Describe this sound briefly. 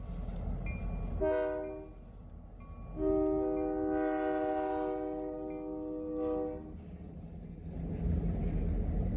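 Multi-note air horn of the lead Grand Elk diesel locomotive sounding three blasts.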